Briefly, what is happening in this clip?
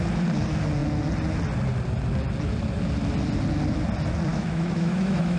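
Rally car engine running at fairly steady revs, a continuous drone that holds its pitch with only small wavers.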